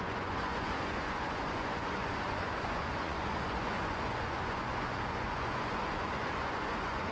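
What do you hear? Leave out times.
Steady roar of road traffic, an unbroken wash of noise with no single vehicle or train standing out.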